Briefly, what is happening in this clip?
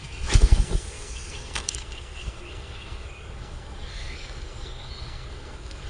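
Outdoor creek-side ambience: a steady background hiss with small birds chirping faintly and repeatedly.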